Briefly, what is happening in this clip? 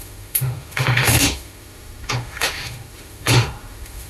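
Wooden tongs clicking and tapping against a wire roasting grill and a crisp papad as it is lifted and turned: about six sharp, irregular clicks.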